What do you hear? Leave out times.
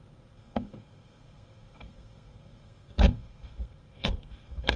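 A kitchen knife forced through the head of an oomehata (shiromutsu) fish to split it.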